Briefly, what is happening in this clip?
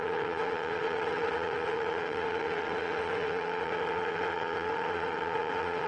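A machine running at a constant speed: a steady mechanical hum that holds one pitch with overtones and never changes.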